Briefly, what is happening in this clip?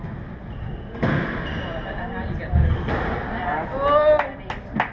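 Squash rally.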